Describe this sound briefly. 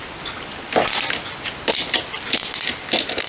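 Irregular light clicks and knocks of hard plastic and small metal parts as a Karcher K2 pressure washer's pump housing is handled and taken apart by hand.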